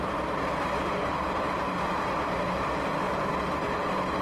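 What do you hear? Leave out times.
Sanriku Railway 36-100 series diesel railcar running steadily through a long tunnel. Its engine and wheels on the rails make a loud, unbroken running noise with no changes.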